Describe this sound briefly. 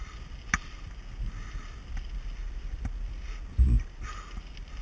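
Mountain bike rolling along a dirt and gravel singletrack: a steady low rumble of tyres and wind on the microphone.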